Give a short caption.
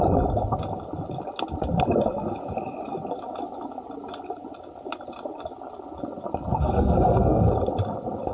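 A diver breathing through a scuba regulator underwater.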